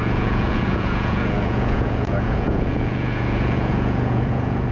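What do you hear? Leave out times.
Steady engine drone from a slow-moving truck spraying water, under a constant rushing hiss of water spray and wind.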